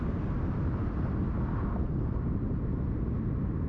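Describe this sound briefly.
Semi-truck diesel engines running loud through big exhaust pipes.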